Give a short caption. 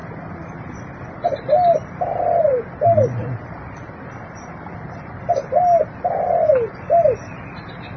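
Spotted dove (tekukur) cooing.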